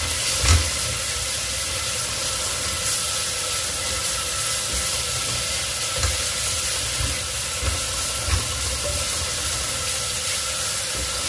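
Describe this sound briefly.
Curry paste sizzling as it fries in a hot pot, being stirred, with a few sharp knocks against the pot now and then. The paste is being fried until fragrant, the first stage of a laksa broth.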